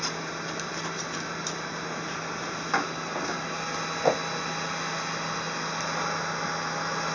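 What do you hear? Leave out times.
Vacuum cleaner running steadily, drawing air through a 3D-printed flat nozzle on its corrugated hose. A few short clicks and taps from handling the nozzle come along the way.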